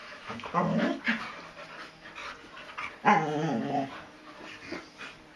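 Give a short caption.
Keeshond and Lapphund dogs play-fighting, giving growls and barks in short bursts.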